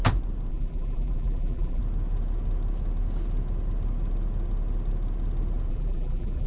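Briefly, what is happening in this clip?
Steady low rumble of an idling truck engine.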